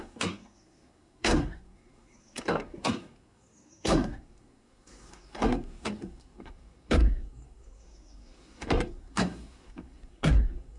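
The front cab door of a VW T6 van, fitted with sound-deadening matting and extra rubber door seals, is opened and shut repeatedly. There are about a dozen sharp thuds and clicks of the handle, latch and door closing, and the two heaviest slams come in the second half.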